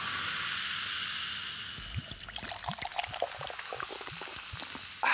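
Beer being poured into a glass: a fizzing hiss that slowly fades, with bubbly glugs and small pops from about two seconds in. A brief loud burst of noise comes just before the end.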